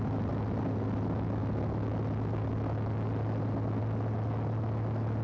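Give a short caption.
Piston engine of an L-19 Bird Dog tow plane running steadily, heard inside the cabin with rushing air noise.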